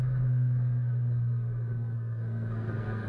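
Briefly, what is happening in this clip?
Subaru Impreza WRX STI's turbocharged flat-four engine heard through an aftermarket A.R.T. titanium exhaust while driving.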